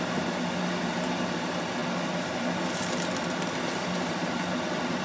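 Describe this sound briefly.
Steady electric hum of a flat-top cooktop heating oil in a pan.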